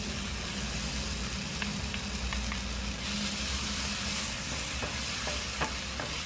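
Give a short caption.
Eel pieces sizzling in a hot non-stick frying pan as they are stir-fried with a wooden spatula and a metal spoon, with scattered light clicks and scrapes of the utensils against the pan.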